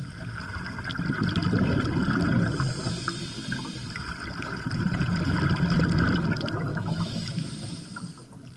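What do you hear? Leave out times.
Scuba regulator breathing underwater.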